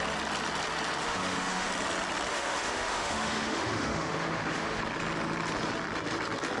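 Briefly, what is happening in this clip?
Toy RC container truck driving over rough asphalt: a steady whirring, rushing noise from its electric drive motor and tyres on the coarse surface.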